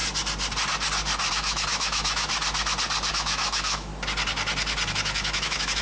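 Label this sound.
leather rubbing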